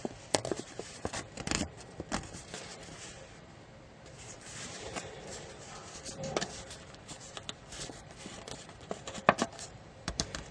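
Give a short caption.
A square of origami paper being folded and creased by hand: irregular rustling and crackling, broken by many short, sharp clicks as fingers press the folds flat.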